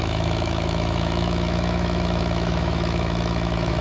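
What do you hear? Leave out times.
Diesel tractor engines of a Sonalika and a New Holland 3630 running hard under load as the two chained tractors pull against each other. The engine note holds steady.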